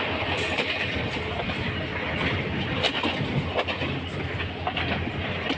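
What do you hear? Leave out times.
Diesel locomotive running along the track, heard from the cab: a steady rumble with wheel clicks over the rail joints.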